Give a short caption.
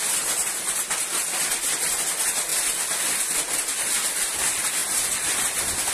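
Hailstorm: hail and heavy rain pelting down, a loud steady hiss thick with fine pattering impacts.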